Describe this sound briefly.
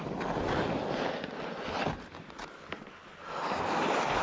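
Skis hissing and scraping over packed snow through a series of turns.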